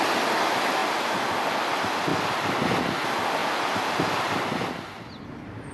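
Surf breaking and washing over shoreline rocks, a loud steady rush of water. It cuts off about four and a half seconds in, leaving a quieter background with a few faint high chirps.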